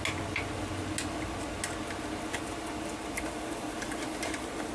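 Scattered light metallic clicks, irregularly spaced, from a speed wrench and socket snugging down the bolts of an aluminum transmission oil pan, over a faint steady hum.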